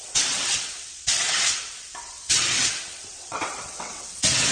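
Compressed-air paint spray gun hissing in four short bursts as the trigger is pulled and released, spraying paint onto a tractor wheel rim.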